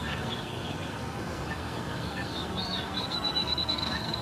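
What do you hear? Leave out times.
Wild birds calling outdoors: many short chirps and whistled notes from several birds over a steady low background rumble.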